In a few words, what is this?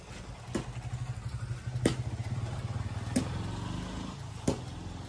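engine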